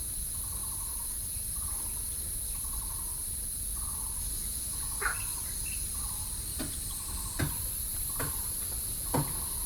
walking in the Hiking trails, Cicadas, Frogs, Sony PCM D50 + Soundman OKM II